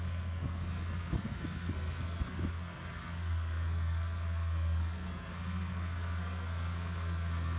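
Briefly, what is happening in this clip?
D31 crawler bulldozer's diesel engine running steadily under load as the dozer pushes dirt, a strong low engine drone.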